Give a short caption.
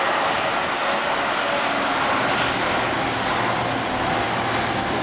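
Airbus A320-111 jet engines (CFM56 turbofans) running at low thrust while the airliner taxis, a steady rushing noise with a high whine.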